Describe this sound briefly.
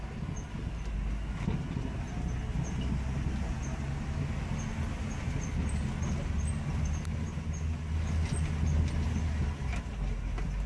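Jeep Wrangler driving along a bumpy dirt track: a steady low rumble of engine and road noise, with scattered knocks and rattles.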